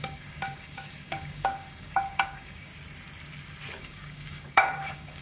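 Spatula knocking against non-stick pans as fried okra is scraped from one pan into a kadai and stirred into the onion masala: a run of sharp ringing taps over the first couple of seconds and one louder knock near the end, over a faint sizzle.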